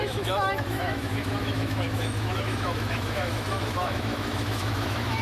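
A crowd of photographers talking and shouting over one another, with a steady low hum underneath.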